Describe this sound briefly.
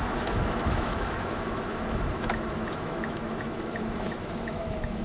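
Wind buffeting and tyre rumble on a camera mounted on a car's exterior beside the front wheel, fading as the car slows.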